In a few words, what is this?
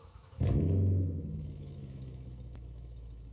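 car exhaust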